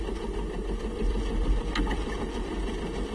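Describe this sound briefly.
Steady muffled rumble of wind and sea on a sailing yacht.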